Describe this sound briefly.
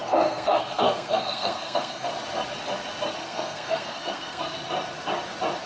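Lionel O-scale Blue Commodore Vanderbilt model steam locomotive's sound system chuffing with steam hiss as it gets under way.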